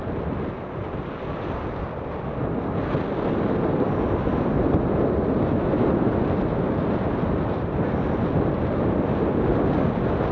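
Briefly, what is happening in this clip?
Wind buffeting the camera microphone on a moving recumbent trike, a loud, rough rushing that ebbs and swells.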